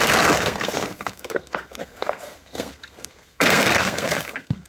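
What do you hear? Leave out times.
Crunching and rustling of a debris pile of plastic bags and tarp being disturbed underfoot.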